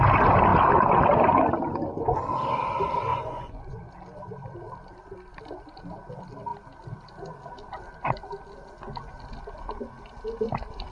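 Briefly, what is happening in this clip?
Underwater sound: a quiet wash full of scattered small clicks and crackles.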